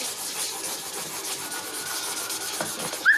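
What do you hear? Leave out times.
Felt-tip sketch pen rubbing and scratching across paper in short, uneven strokes while colouring.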